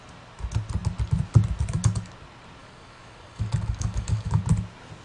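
Typing on a computer keyboard: three runs of quick keystrokes, separated by short pauses.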